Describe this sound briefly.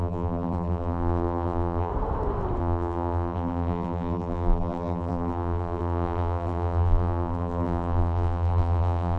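Airflow of a hang glider in flight buffeting the frame-mounted camera's microphone: a loud, dense low rumble of wind noise with a faint tone that slowly wavers up and down.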